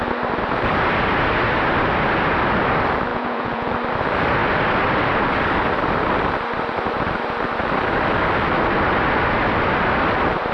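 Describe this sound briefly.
Propeller and wind noise from a radio-controlled model Cessna 188 in flight, heard by a camera on its nose: a loud, steady rush with a faint steady tone, easing briefly several times.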